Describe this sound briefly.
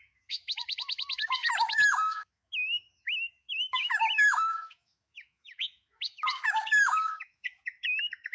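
Small aviary songbirds chirping in short repeated phrases of quick, sharply sweeping high notes.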